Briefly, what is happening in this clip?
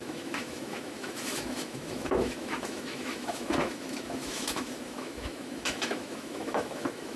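Scattered sharp knocks and clacks at irregular intervals over a faint steady background.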